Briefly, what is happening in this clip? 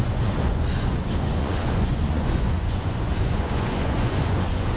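Wind buffeting the microphone: a steady, loud, low rumble from air rushing past a camera on the move.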